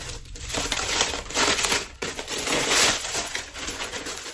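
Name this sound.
aluminium foil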